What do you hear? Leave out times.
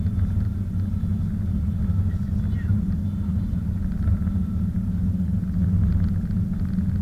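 Steady low rumble of a car's engine and tyres on a snow-covered road, heard from inside the cabin.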